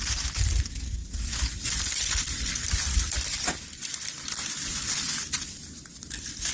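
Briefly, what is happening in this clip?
Dry grass bird's nest and brittle dead stems rustling and crackling in irregular bursts as a hand grips the nest and pulls it free from a shrub.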